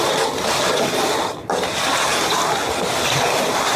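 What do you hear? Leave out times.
Disposable cups being slid and shuffled over a carpeted floor.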